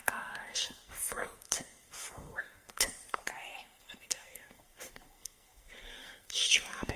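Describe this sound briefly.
Close-miked ASMR mouth sounds: soft whispering mixed with wet chewing and lip smacks as fruit is eaten. Many sharp mouth clicks run through it.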